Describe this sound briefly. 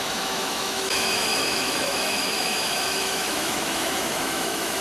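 Nakamura-Tome SC-450LL CNC lathe turning a long steel shaft held in a steady rest: a steady machine hum with several held tones from the spindle and the cutting.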